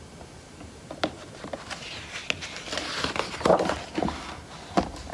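Pages of a hardcover picture book being turned by hand: a soft, faint paper rustle with a few light clicks and taps.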